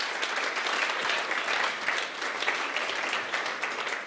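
Congregation applauding: a dense round of clapping that tapers off toward the end.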